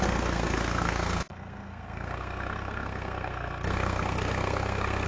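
Sonalika DI 745 III tractor's three-cylinder diesel engine running steadily while pulling a disc plough through soil. The sound cuts out for an instant about one and a half seconds in, comes back quieter, and gets louder again about three and a half seconds in.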